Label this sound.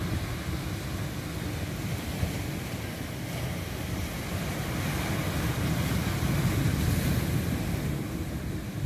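ocean waves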